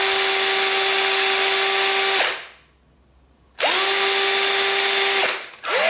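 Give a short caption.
Cordless drill motor running unloaded off a pack rebuilt with Sony 18650 lithium-ion cells, pulled in bursts: a short blip.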